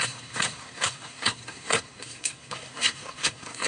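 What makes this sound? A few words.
clicks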